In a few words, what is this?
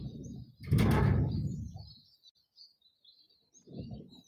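songbird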